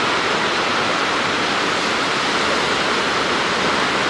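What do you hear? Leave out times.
Ocean surf breaking and washing up a sandy beach: a steady rush that swells and eases gently.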